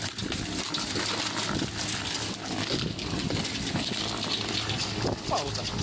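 Electric concrete mixer running, with a steady motor hum under continuous rattling from the turning drum.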